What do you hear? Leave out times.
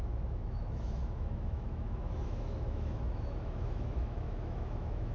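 Steady low rumble of city street traffic, with stopped vehicles idling close by.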